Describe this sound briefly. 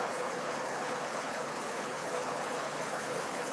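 Steady city ambience: an even, continuous wash of traffic noise with a steady hum running through it.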